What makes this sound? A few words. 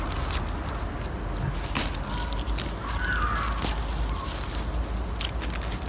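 berry picking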